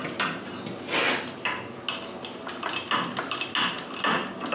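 A hand grease gun being handled and fitted onto the grease fitting of a crawler dozer's track adjuster: a run of sharp metal clinks and clanks, coming faster and louder in the second half.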